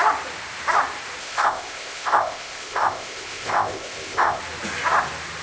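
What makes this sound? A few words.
dog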